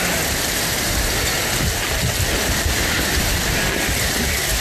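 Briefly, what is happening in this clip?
A large flock of sheep walking past over grass: the steady, uneven noise of many hooves on the turf.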